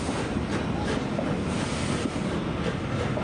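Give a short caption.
Steam locomotive 46115 Scots Guardsman working a train out, with evenly spaced exhaust beats and hissing steam.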